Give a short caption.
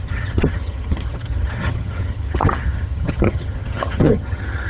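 Footsteps on a stone path, a handful of uneven steps, over a steady low rumble.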